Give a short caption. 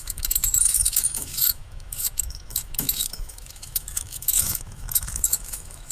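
Metal wires of a wire sculpture clicking, ticking and jangling against each other as a body shifts inside it.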